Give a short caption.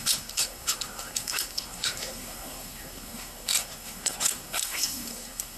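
Irregular sharp clicks and scrapes of a knife blade cutting into a ficus bonsai's trunk, carving grooves for grafting branches.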